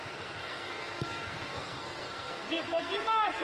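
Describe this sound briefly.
Players and spectators shouting and calling across a large, echoing indoor football hall over a steady hubbub of voices.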